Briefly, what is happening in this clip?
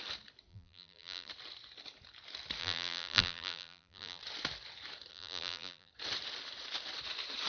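Plastic packaging crinkling and rustling as hands unwrap a parcel, in uneven bursts with a few sharp crackles.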